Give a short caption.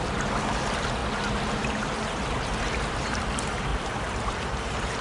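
Small brook splashing and trickling steadily, with birds chirping now and then.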